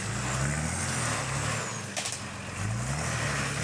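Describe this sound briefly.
Four-wheel-drive ute engine revving up and down as it claws up a rutted dirt track, its rear wheels spinning in loose soil.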